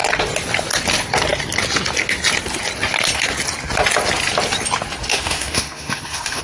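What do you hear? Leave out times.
American Bully dog eating dry kibble mixed with raw meat from a bowl.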